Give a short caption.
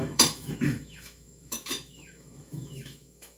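Spoons and forks clinking and scraping on plates and a cooking pot during a meal, in scattered sharp clinks.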